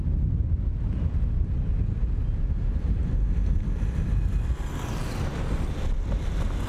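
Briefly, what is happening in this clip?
Wind buffeting the microphone, a strong uneven low rumble.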